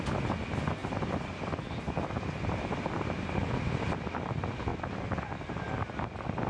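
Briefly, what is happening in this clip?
Train hauled by a D343 diesel locomotive running along the track, heard from an open carriage window: wind rushing over the microphone over the running noise of the wheels on the rails.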